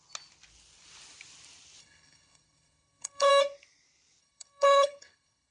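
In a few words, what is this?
car horn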